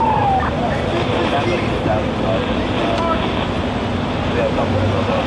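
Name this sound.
traffic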